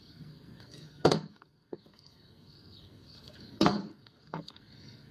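A plastic drink bottle with a little water in it being flipped and hitting wooden decking: a sharp thud about a second in and another about three and a half seconds in, the second followed by a lighter knock.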